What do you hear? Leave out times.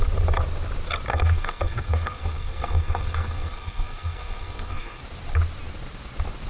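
Water slapping and knocking against a radio-controlled boat's hull, with irregular knocks over a steady low rumble, heard from a camera mounted on the boat.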